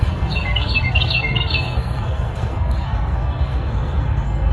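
A songbird sings one quick phrase of about five repeated notes, starting about half a second in, over a steady low rumble.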